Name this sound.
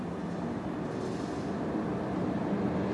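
train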